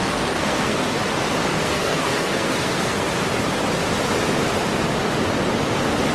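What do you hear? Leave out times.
Ocean waves breaking and whitewater washing toward the shore in a steady, continuous rush, with some wind buffeting the microphone.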